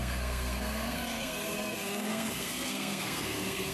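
Audi RS3's turbocharged 2.5-litre five-cylinder engine being driven hard, its revs rising and falling, with a brief dip just after the start.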